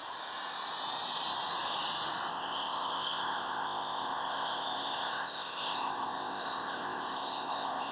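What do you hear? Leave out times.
Jet airliner engines: a steady rushing roar with a high whine that climbs in pitch and later sinks lower.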